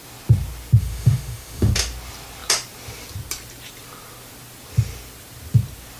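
A knife and a glass mustard jar knocking as mustard is scooped out and spread onto canapés on a plate: several dull knocks and a few sharp clicks in between.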